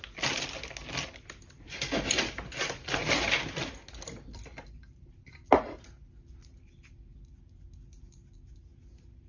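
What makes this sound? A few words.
rummaging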